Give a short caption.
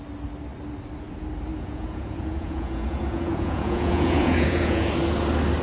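City street traffic: a steady run of engine and tyre noise with a low hum, and two vehicles passing close by.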